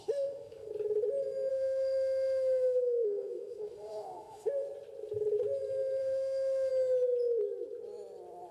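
Puter pelung (Barbary dove, Streptopelia risoria) cooing loudly: two long calls, each with a few short opening notes, then a note held at one pitch for about two to three seconds that drops away at its end.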